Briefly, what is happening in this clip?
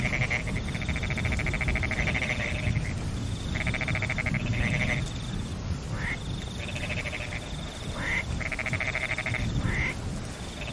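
Frogs calling in a chorus during rain.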